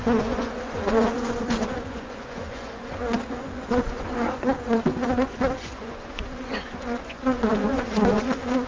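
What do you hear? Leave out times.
Many honey bees buzzing close around the microphone, a dense drone whose pitch keeps wavering. The bees are agitated from having their hive opened, with a couple of light knocks in the buzz.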